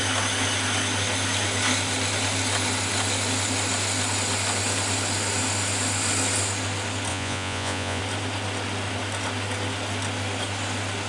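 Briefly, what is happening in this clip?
Atlas 10 lathe running with a steady motor hum while a drill bit bores the washer's centre hole out to final size.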